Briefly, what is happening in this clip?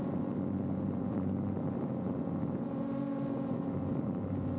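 AE86 Pro Max quadcopter drone's motors and propellers buzzing steadily in flight, heard up close from a camera slung beneath it, the pitch wavering slightly as the motors change speed.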